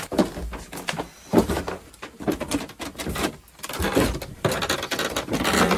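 Irregular footsteps and knocks on old wooden stairs, with clunks from a door being handled near the end.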